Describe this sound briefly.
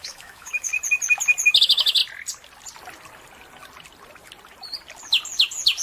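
Common nightingale singing.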